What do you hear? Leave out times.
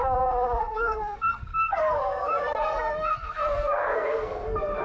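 A pack of Ariègeois scent hounds baying, giving tongue as they follow the quarry's scent line towards the hunter.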